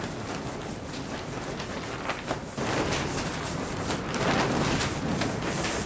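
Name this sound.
epoxy spreader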